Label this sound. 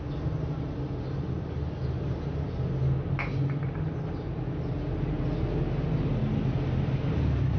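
engine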